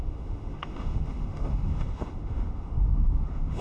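Wind rumbling on a body-worn action camera's microphone, with scattered light clicks and rustles of hands handling line and fish, and one short, loud rustle just before the end.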